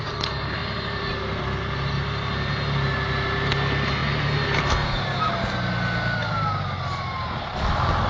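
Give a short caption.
Claas Ares tractor's John Deere six-cylinder diesel running under ploughing load, pulling a Rabewerk reversible plough, growing louder as it comes near, with a high whine that slowly falls in pitch. The tractor is being tested with its Quadrishift gearbox just repaired.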